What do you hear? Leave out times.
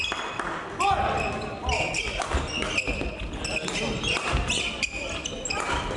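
Badminton hall sound with several courts in play: racket strikes on shuttlecocks, sneaker squeaks on the court floor and players' voices, ringing in the large hall.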